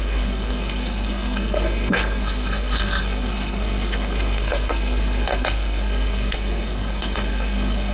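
About ten short, sharp animal calls scattered over steady background hiss, the loudest about one and a half seconds in.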